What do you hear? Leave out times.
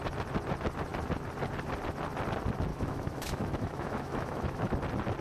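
Helicopter in flight, its rotor chopping steadily over the engine, heard from inside the doors-off cabin.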